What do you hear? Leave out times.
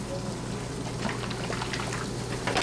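Kitchen handling clatter: scattered clicks and knocks of utensils and a wooden pizza peel, over a steady hum of kitchen equipment.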